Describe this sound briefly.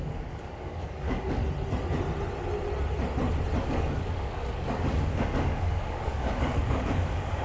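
A train passing close by.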